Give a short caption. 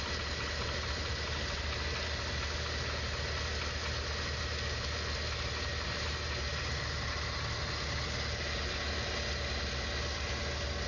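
Light aircraft's piston engine and propeller running steadily, heard from inside the cockpit as a deep, even drone.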